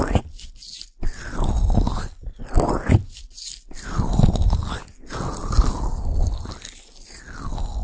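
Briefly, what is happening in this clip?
Hands rubbing and cupping over the ears of a binaural microphone, a mimed ear massage heard right at the capsules.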